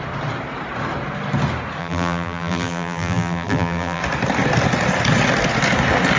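HO-scale model trains running on the track: a steady rumble and clatter of metal wheels on the rails with a low motor hum and a few sharp clicks. It grows louder about five seconds in as a second train passes close by.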